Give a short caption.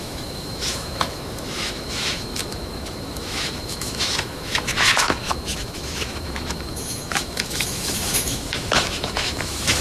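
Scattered soft rustles and light knocks of a person shifting on a sofa and bedding.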